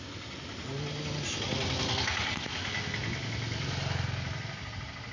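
A three-wheeled auto-rickshaw's engine running as it drives up and past, growing louder about half a second in and loudest around one and a half to two and a half seconds in.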